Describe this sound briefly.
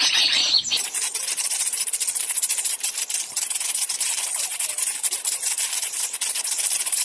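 Recorded agitated chatter of a sooty-headed bulbul (kutilang) played loud through a phone speaker as a lure call: a dense, harsh, rapid chattering.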